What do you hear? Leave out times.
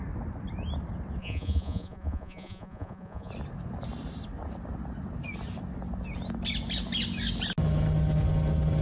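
Moorhen chicks peeping: many short, high-pitched calls in quick succession.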